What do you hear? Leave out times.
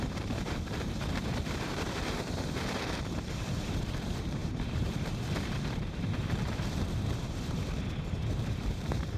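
Wind buffeting the microphone of a camera riding on a moving motorcycle.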